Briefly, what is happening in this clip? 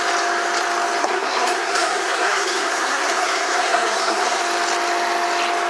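Pork and tomatillo salsa cooking in a ceramic frying pan, giving a steady sizzling hiss over a constant hum.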